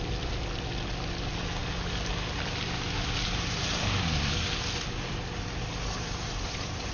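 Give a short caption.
Centrifugal water pump running with a steady motor hum over the rush of flowing water.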